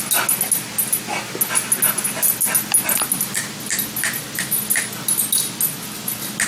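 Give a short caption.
Beagle hunting for treats.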